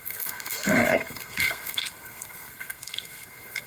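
Stiff cardstock being handled and pressed down onto a card base: a few sharp clicks and crisp paper crackles in the first two seconds, with a short murmur of a voice about a second in.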